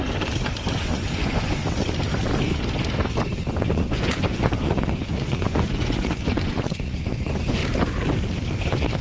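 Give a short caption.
Mountain bike descending a dirt trail at speed: wind rushes steadily over the camera's microphone, with sharp knocks and rattles from the bike as it runs over bumps.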